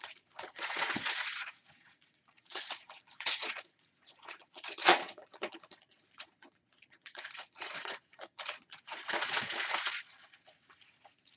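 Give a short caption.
Foil wrappers of Donruss Optic baseball card packs being torn open and crinkled by hand, in irregular crackling bursts with short pauses between them.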